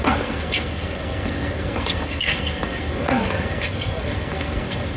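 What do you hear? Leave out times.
Tennis ball struck by rackets during a rally.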